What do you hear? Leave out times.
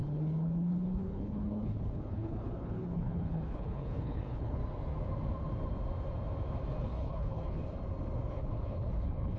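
LiveWire One electric motorcycle's motor whining as it pulls away.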